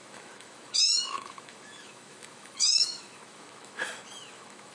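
Bottle-fed kitten mewing: two short high-pitched cries about two seconds apart, with a fainter one near the end.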